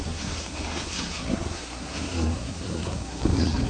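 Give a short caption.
Low electrical hum on the table microphone line, swelling with soft rumbling bumps from handling at the dais.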